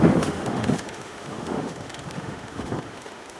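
Footsteps walking on a concrete sidewalk, soft thumps about every half second, with wind noise on the microphone and street noise behind.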